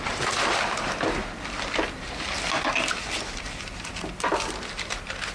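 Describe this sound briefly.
Light clatter and rustling of things being handled on a kitchen table.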